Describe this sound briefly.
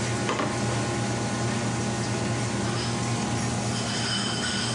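Steady hiss and hum of a commercial kitchen.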